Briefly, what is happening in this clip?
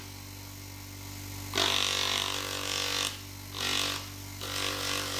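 Small electric motor running with a steady hum while a stone is pressed against its spinning abrasive polishing pad, giving a hissing, grinding scrape.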